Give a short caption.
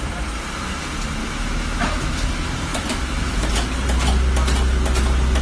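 Deep chugging from a Stagecoach London bus, heard from inside the saloon.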